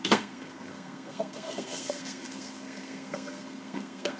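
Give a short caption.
Handling knocks at a bean-to-cup coffee machine.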